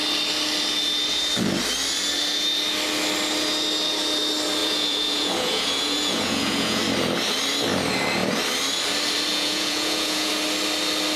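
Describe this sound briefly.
WEN 5662 13.5-amp electric snow thrower running while it is pushed through heavy snow.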